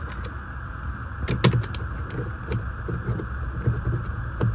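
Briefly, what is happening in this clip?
Irregular small clicks and taps of a hand screwdriver driving mounting screws through a touchscreen enclosure into a wooden bulkhead, over a steady hiss.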